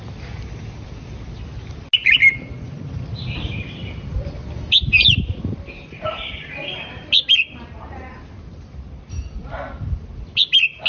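Red-whiskered bulbul singing: four short, loud phrases of a few quick notes, spaced a few seconds apart, with softer warbling in between.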